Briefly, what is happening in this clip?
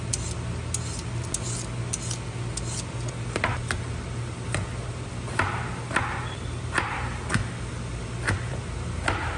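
Shredded chicken sizzling in hot oil in a wok, with a metal slotted spatula scraping and knocking against the pan as it is stirred.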